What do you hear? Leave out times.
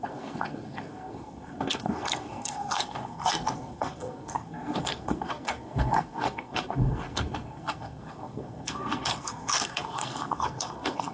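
Close-miked mouth sounds of a person eating fish curry by hand: chewing and biting in irregular sharp clicks.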